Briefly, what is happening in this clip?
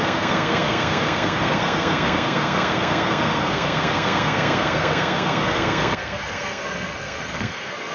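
Steady loud engine roar of fire-service machinery running at the fire scene.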